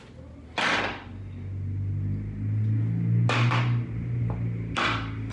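Hockey stick shots on a plastic shooting pad: sharp cracks of the stick blade striking the puck, one about a second in, a quick double crack midway, and two more near the end, with a low rumble building between them.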